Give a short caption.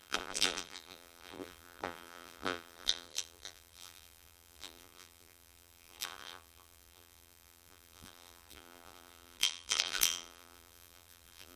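Irregular metallic clinks and knocks of an adjustable wrench and steel clamps as the clamp nuts on a milling-machine vise setup are tightened.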